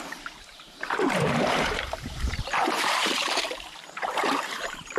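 River water splashing in several short, irregular bursts as a hand puts a caught smallmouth bass back into the shallows beside a rock.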